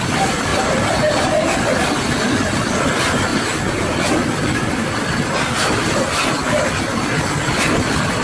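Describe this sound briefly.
Gas-canister blowtorch burning with a steady hiss as its flame shrinks heat-shrink tubing onto a high-voltage cable joint. A few sharp clicks are scattered through it.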